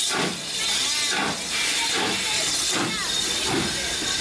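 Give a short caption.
BR Standard Class 7 'Britannia' Pacific steam locomotive 70013 Oliver Cromwell hissing steam from its cylinders.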